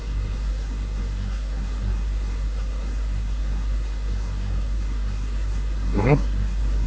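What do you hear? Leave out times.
Steady electrical mains hum, a low buzz with its overtones, picked up in the recording.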